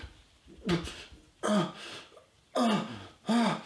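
A man's voice making four short, separate vocal sounds, like grunts or throat-clearing, each under half a second and spaced just under a second apart, with the pitch rising and falling in each.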